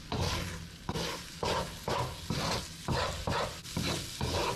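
A wooden spatula scraping and stirring scrambled eggs around a wok, about two strokes a second, over the steady sizzle of the eggs frying in hot oil.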